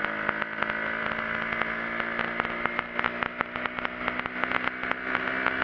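Small motorcycle engine running steadily under acceleration while riding, with wind noise and frequent sharp clicks and rattles on the microphone.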